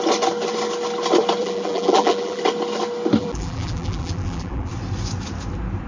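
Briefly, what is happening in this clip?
Fish cake soup simmering in a pot on an induction cooktop: a steady hum with scattered sharp pops from the bubbling broth.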